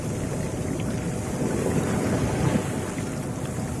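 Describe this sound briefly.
Ocean surf.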